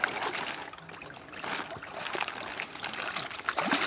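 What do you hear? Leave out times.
Shallow pond water splashing and trickling irregularly as hands work through it around a large koi held in a net.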